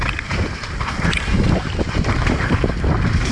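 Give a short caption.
Helmet-mounted camera on a mountain bike descending a wet, rocky trail: wind buffeting the microphone over the rolling of the tyres on dirt and rock, with frequent knocks and rattles from the bike over bumps.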